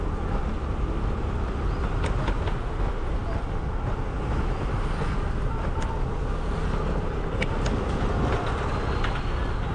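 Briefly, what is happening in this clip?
Steady road noise while riding a scooter: a heavy low rumble of wind and motion, with the scooter and traffic running underneath.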